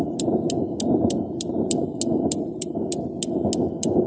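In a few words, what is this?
ticking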